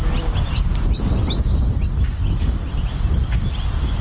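Wind buffeting the microphone in a loud, steady rumble, with birds chirping in the background.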